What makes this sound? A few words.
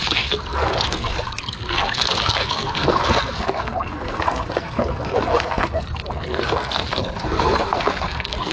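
kayak paddling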